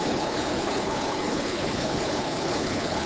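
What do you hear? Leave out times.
Drying blowers of a WashTec SoftCare 2 Pro rollover car wash running, a loud steady rush of air from the roof dryer nozzle over the car, with a faint whine that comes and goes.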